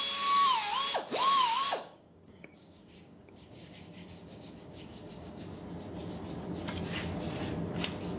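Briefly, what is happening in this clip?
Small handheld belt sander sanding the wooden cup's handle.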